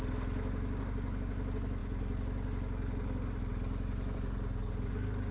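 BMW R 1250 GS's boxer-twin engine running steadily at low revs as the motorcycle rolls slowly in second gear.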